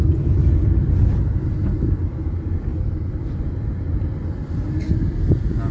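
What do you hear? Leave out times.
Car driving on a rough, unpaved dirt road, heard from inside the cabin: a steady low rumble of tyres and running gear.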